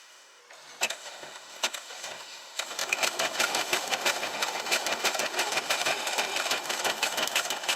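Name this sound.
sewing machine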